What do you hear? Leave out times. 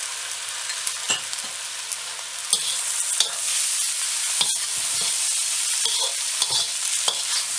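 Rice noodles sizzling in a hot wok while a metal slotted spatula tosses and stirs them, with a steady frying hiss and occasional sharp taps and scrapes of the spatula against the pan.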